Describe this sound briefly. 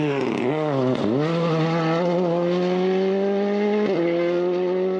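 Rally cars driven hard on a loose gravel stage: engines revving high and dropping back again and again through gear changes, with the hiss and spatter of gravel thrown from the tyres.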